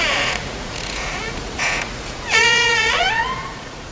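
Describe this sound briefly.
Old wooden door's hinges creaking as it is opened.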